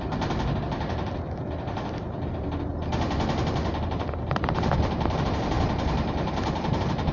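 Double-decker bus in motion heard from the upper deck: a steady low engine drone under a fast, dense rattle of the body and fittings, with one sharp knock a little past halfway.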